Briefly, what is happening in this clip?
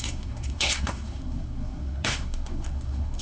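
A hen's egg being broken open by hand over a stainless steel bowl, with scattered light clicks and knocks of eggshell and utensils against the bowls.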